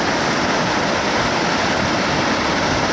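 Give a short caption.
Small waves breaking and washing up a flat sandy beach: a steady surf hiss with no separate crashes standing out.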